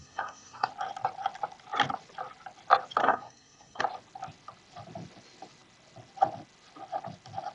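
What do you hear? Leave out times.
Irregular small clicks and metallic taps of stainless steel tube-fitting parts (nut, cutting ring and tube end) being handled and fitted together by hand, some with a short ring.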